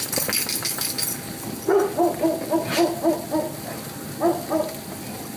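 A short burst of crackling, then a quick run of short pitched vocal calls, about four or five a second, with a brief second run about a second later.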